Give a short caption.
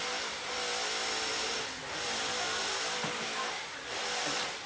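Metal spatula scraping and clanking against a steel wok while chicken and chillies stir-fry and sizzle.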